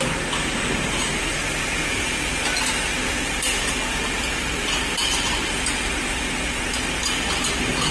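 Powder-coated metal ceiling fan parts clinking and knocking against each other as they are handled and stacked into plastic crates: a dozen or so short, sharp clinks at irregular moments. Under them runs a steady hiss of factory machinery.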